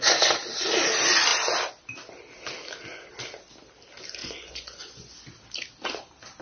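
Close-up eating sounds of someone chewing a mouthful of rice and chicken adobo. A loud, rough noise lasts nearly two seconds at the start, then only faint chewing and lip clicks follow.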